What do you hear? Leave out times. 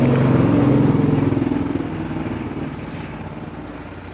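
A motor vehicle passing by.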